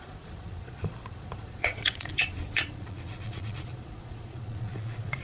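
Wet n Wild plastic blush compact being handled and its clear hinged lid opened: a few sharp plastic clicks and taps about two seconds in, over a faint low hum.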